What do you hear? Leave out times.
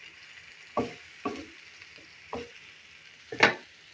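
Fish pieces frying in a thick masala in a pan, with a faint steady sizzle.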